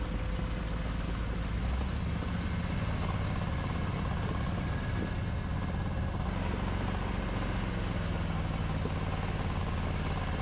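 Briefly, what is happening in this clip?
Engine of an Argo Aurora 8x8 amphibious ATV on half tracks running steadily as the machine drives.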